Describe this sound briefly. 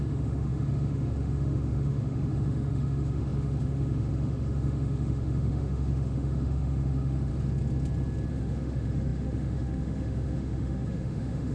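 Vehicle engine and road noise while driving, a steady low drone.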